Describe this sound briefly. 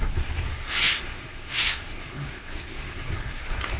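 Cat teaser wand toy with a rattan ball jingling in several short bursts as it is waved and batted about, with a few dull thumps in between.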